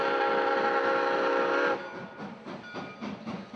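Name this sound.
steam locomotive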